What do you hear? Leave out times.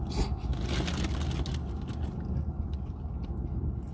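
A person biting into a pastry pie and chewing.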